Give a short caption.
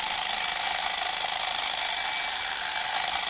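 A few sharp ticks.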